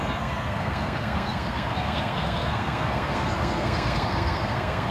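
Steady low outdoor rumble, with small birds chirping faintly in short repeated notes.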